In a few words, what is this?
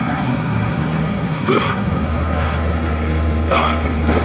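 human grunt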